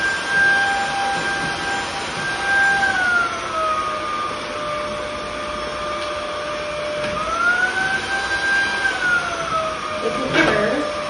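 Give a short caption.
Lacidoll cordless wet-dry stick vacuum running over a hardwood floor: a steady motor whine over rushing air.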